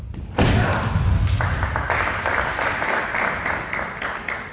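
Kendo exchange: a sudden loud thud of a stamping foot and shinai strike on the wooden floor about half a second in, followed by several seconds of loud shouted kiai that fade near the end.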